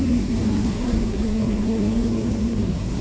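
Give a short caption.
Suzuki GSX-R1000 inline-four sportbike engine pulling hard.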